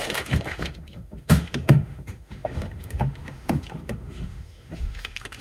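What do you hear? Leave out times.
Baby bottles being handled and lifted out of a water-filled Mosfiata triple bottle warmer: water sloshing, with irregular clacks and knocks of plastic bottles against the warmer.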